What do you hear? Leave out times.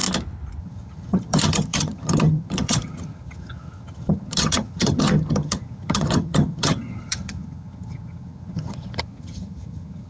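Kobalt ratcheting crescent wrench being worked on a rusted suspension nut, giving irregular sharp metal clicks and clinks, some in quick clusters.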